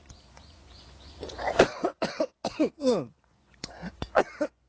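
A man coughing several times with short, falling vocal sounds, starting about one and a half seconds in, after a sip of sharp, pungent homemade vinegar.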